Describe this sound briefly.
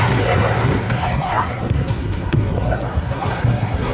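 A basketball being dribbled and bouncing on a gym floor during play, with repeated short knocks. Players' and spectators' voices carry underneath.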